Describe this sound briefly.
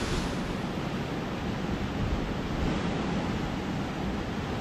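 Sea surf washing and breaking against the rocks, a loud steady rush of water with wind on the microphone.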